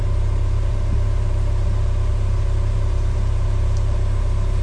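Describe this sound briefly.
Diesel engine of a John Deere 60G mini excavator running steadily.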